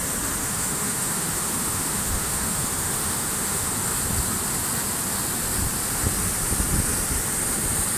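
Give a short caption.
Mountain stream rushing over rocks.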